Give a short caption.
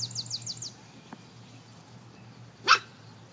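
Puppies barking in short, sharp yaps while play-fighting.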